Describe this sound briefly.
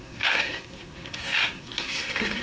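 Small plastic nail-kit items and packaging being handled and put away.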